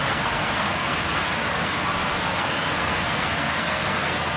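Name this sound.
city traffic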